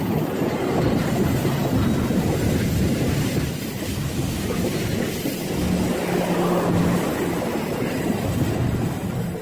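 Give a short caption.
Diesel-electric locomotive hauling the Cibatu local passenger train passes close by.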